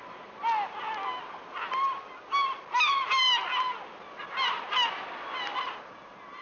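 Gulls calling: a string of loud, repeated calls, many sliding down in pitch, with a quick run of them about three seconds in, over a steady hiss.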